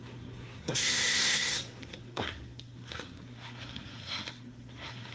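Aerosol hairspray can sprayed in one burst of hiss just under a second long, about half a second in, followed by a short click.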